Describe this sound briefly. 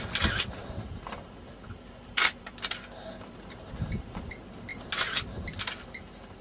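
Camera shutter clicks: about nine short, sharp clicks at irregular intervals over a faint low rumble.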